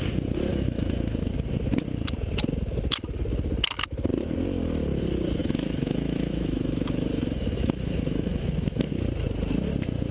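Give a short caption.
KTM 530 XC-W dirt bike's single-cylinder four-stroke engine running under constant throttle changes, its revs rising and falling over rough ground.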